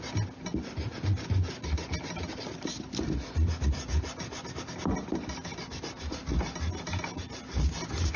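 Block eraser rubbing back and forth on drawing paper, erasing pencil sketch lines, in quick irregular strokes, with a couple of sharper ticks around the middle.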